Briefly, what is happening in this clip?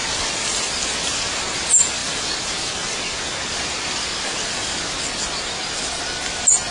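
Outdoor ambience of bird chirps.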